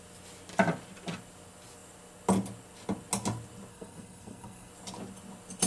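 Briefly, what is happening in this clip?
Flathead screwdriver clicking and scraping against the screws and metal housing of a gauge while the old mechanical voltage regulator is unscrewed: about ten light, irregular clicks and taps.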